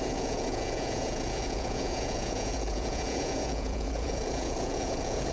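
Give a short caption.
Small police helicopter heard from inside its cockpit while manoeuvring low towards its helipad: a steady, loud din from the rotors and turbine engines, with a deep low rumble and several steady high whining tones over it.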